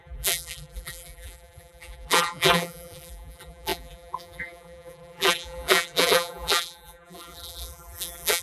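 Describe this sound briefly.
Plastic retaining clips of a Toshiba Satellite C855D laptop's screen bezel snapping loose as a plastic pry tool is worked along the seam: irregular sharp clicks and snaps, some louder ones coming in quick clusters.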